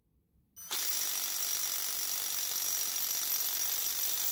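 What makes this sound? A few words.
impact wrench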